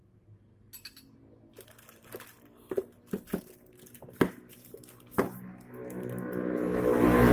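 Scattered light clicks and knocks of small hard scope parts being handled and set down on a tiled floor. Over the last three seconds a louder rough noise swells and fades.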